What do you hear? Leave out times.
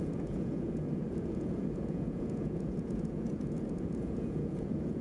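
Airbus A320 cabin during the takeoff roll into liftoff: the engines at takeoff thrust give a loud, steady low rumble with faint whining tones above it, unchanging throughout.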